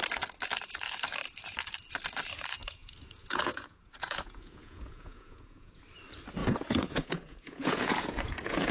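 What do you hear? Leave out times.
Rummaging through a plastic tackle tray of crankbaits: lures and treble hooks clatter against the plastic dividers amid rustling handling noise.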